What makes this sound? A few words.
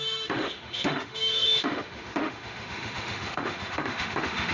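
vehicle horn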